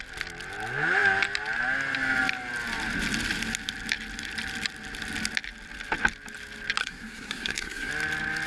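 Arctic Cat ZR500 snowmobile's two-stroke engine revving up as the throttle opens about half a second in, easing off a couple of seconds later, running steadily, then climbing again near the end. Frequent sharp clicks and knocks come through over the engine.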